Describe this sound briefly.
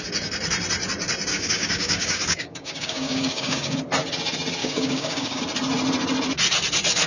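Hand sanding and filing of a wooden revolver grip panel, scratchy strokes in several short cut-together takes.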